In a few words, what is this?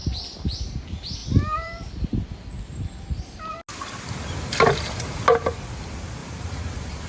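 cat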